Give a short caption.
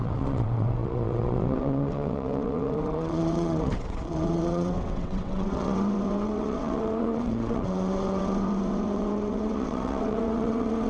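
VW Lupo GTI Cup race car's four-cylinder engine heard from inside the stripped cabin. It is held at high revs.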